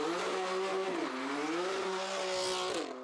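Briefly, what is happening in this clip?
BMW coupe's turbocharged straight-six revving hard in a burnout.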